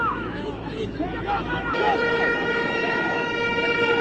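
Stadium crowd noise, then about halfway through a horn in the stands sounds one long, steady note that is held through the rest.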